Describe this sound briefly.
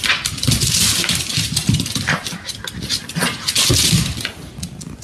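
Small dog playing rough with a person on a hardwood floor: claws and paws scrabbling and tapping on the wood in quick irregular bursts.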